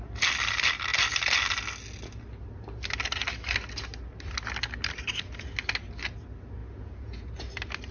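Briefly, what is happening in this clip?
Toy vehicles clicking and clinking against each other as they are handled in a cardboard box.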